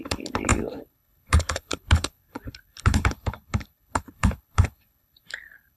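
Typing on a computer keyboard: a run of separate keystrokes, some in quick clusters, stopping about four and a half seconds in.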